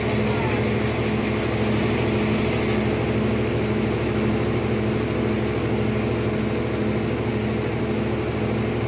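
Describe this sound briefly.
Band sawmill running with a steady hum and an even high hiss, its blade sawing lengthwise through a large trembesi (rain tree) log.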